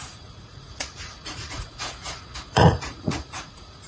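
Granulated sugar pouring from a bowl into a nonstick pan with a brief hiss, then light ticks and scrapes in the pan as it is spread with a spatula. A sharp knock about three seconds in, and a smaller one just after.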